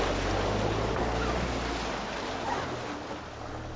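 Fiat Ducato camper van driving through a muddy puddle: its wheels splash through the water while the engine runs, and the engine sound fades about two to three seconds in as the van drives on past.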